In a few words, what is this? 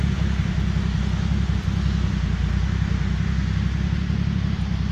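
truck engine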